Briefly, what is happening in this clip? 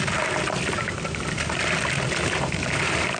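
A dry, crumbly lump of sand-cement mix being broken up by hand into a tub of muddy water: grains and clumps shower and patter into the water, with sloshing and splashing as the hands work and stir the water.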